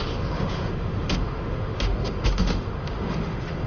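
Ventra ticket vending machine dispensing a fare card: several sharp mechanical clicks and knocks from about a second in, over a steady low rumble.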